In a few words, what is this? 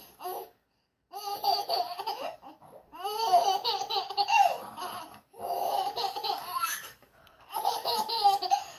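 baby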